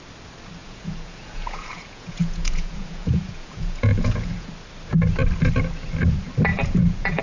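Knocks, bumps and clicks of fishing gear being handled in a kayak: sparse at first, then coming thick from about three and a half seconds in.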